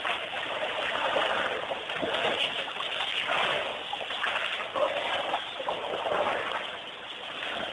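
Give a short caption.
Muddy water splashing and sloshing as a baby African elephant rolls and wallows in a waterhole, with many small irregular splats.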